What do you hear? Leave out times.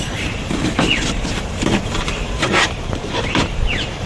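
Dash-cam power cable being pressed and tucked by hand into the gap between the car's headliner and the roof trim: soft rustling with scattered clicks and taps.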